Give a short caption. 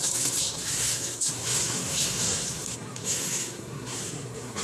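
Two yellow Labrador retrievers play-wrestling on a cushioned dog bed: scuffling and rustling of bodies against the bedding.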